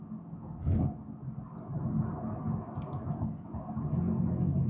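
Engine and road noise inside a moving car's cabin: a steady low rumble, with one sharp thump about a second in.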